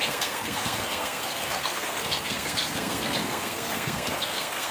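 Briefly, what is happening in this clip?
Steady rain falling into a flooded yard, with frequent sharp ticks of single drops.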